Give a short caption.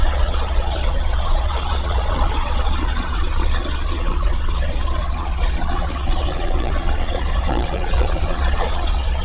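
Steady hiss-like background noise with a low electrical hum from an open microphone and sound system.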